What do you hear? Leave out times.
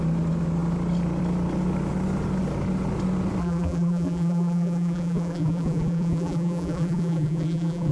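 Vehicle engine running steadily under way.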